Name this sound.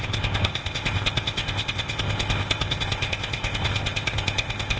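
generator engine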